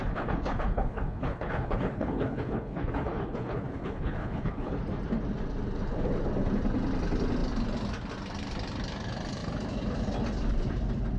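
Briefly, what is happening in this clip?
Roller coaster lift-hill chain clattering in rapid clicks as the front-row car climbs, giving way to a steady rush of wind on the microphone past the crest.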